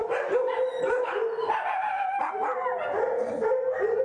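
Shelter dogs in their kennels barking and howling, a loud, continuous din of several voices at once.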